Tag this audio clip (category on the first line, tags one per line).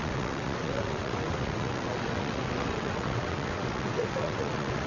Soundscapes > Urban
nature
cassette
urban
hiss
atmosphere
vintage
lofi
ambience
saturated
noise
fieldrecording
outdoor
degraded
soundscape
park
tape
analog